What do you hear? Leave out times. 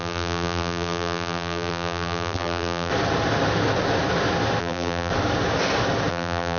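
Steady rushing noise of a large stockpot of spiced broth at the boil on its burner, with a low hum beneath. A few sharp knocks cut through it.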